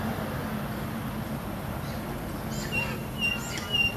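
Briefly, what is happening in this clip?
Small birds chirping.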